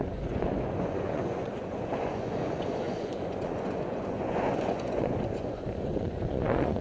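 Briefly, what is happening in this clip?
Mountain bike riding down a rocky dirt trail: knobby tyres rolling and crunching over roots and stones, with the bike rattling over the bumps.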